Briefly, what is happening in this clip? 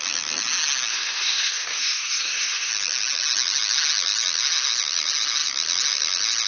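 Okuma Magda Pro line-counter reel's drag buzzing without a break as a hooked lake sturgeon runs and strips line off the spool.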